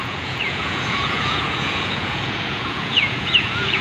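Outdoor ambience: a steady low rumble with birds chirping, several quick falling chirps bunched together about three seconds in.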